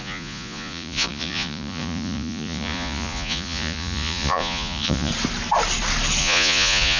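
An animal's short calls, two of them a little over a second apart near the middle, with a few light clicks in between.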